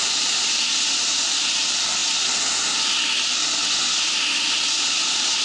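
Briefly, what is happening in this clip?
Ultralight trike's engine running steadily in flight, under a constant loud rush of air.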